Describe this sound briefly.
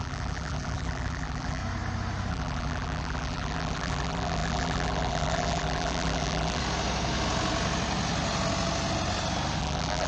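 Massey Ferguson 385 tractor's four-cylinder diesel engine running steadily while pulling a loaded trolley.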